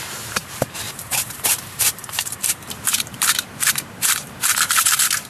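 Crumpled aluminium beer can crinkling and crackling as it is squeezed by hand to push frozen beer slush out into a cup. The crackles come as many short, irregular strokes and are densest near the end.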